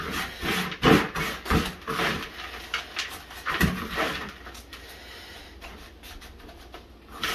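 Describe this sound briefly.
Potting soil being scooped and scraped by hand in a plastic tub and pressed into plastic seed-starting cell trays: faint, scattered short rustles and scrapes.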